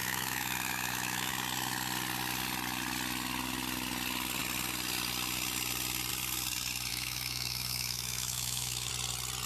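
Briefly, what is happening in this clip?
New Holland 3630 tractor's diesel engine running steadily under load while it drags a disc harrow through ploughed soil.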